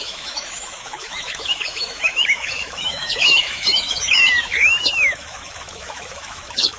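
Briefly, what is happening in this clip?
Small birds chirping in quick, curving notes over the steady trickle of running water.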